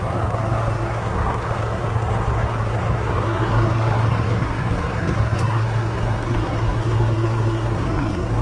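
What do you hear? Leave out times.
Scania R450's 13-litre straight-six diesel idling steadily, heard from inside the cab.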